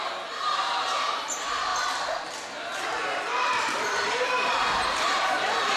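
Gym ambience during a basketball game: a crowd chattering, with a basketball being dribbled on the hardwood court.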